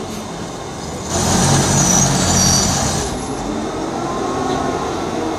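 A diesel locomotive running close by: about a second in, its engine and a hiss of air swell for about two seconds and then ease off, as the replacement locomotive comes up to the train.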